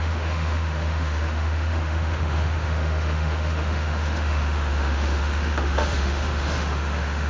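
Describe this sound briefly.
Heavy earthmoving machinery's diesel engine running steadily with a deep low drone.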